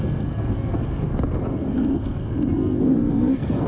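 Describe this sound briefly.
Off-road racing engine running hard, its pitch wavering up and down with the throttle.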